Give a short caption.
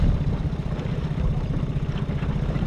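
Steady rumble of a boat under way, with wind and motor noise.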